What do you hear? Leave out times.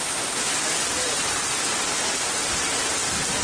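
Heavy rain pouring steadily during a thunderstorm.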